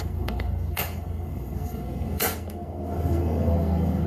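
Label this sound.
handling parts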